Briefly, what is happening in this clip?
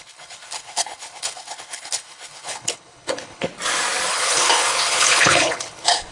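Washing up at a kitchen sink.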